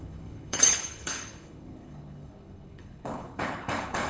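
Metal-on-metal clinks and knocks from hand tools on a steel camshaft lathe jig. A sharp ringing clink comes about half a second in, with a smaller one just after. Near the end there are four quick knocks as a thin steel rod is fitted to the jig.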